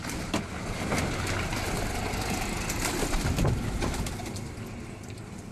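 Domestic pigeons flapping and fluttering their wings, with sharp wing claps, loudest a little past the middle. A low pigeon coo comes near the middle.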